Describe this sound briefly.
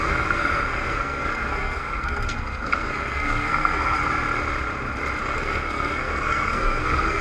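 Suzuki ATV engine running on a gravel trail, its revs rising and falling again and again with the throttle, over a steady low rumble.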